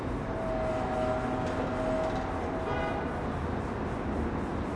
Pumpjack well behind storefront church, Los Angeles